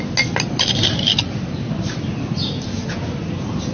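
A spoon and small bowl being handled over the pot: a few light clicks and taps in the first second and a half, then near quiet.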